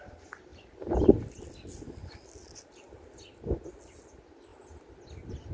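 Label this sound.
insect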